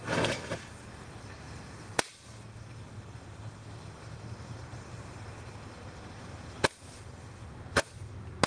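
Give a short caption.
A firework going off.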